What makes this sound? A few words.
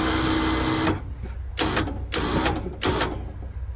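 electric motor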